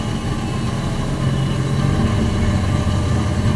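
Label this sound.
engine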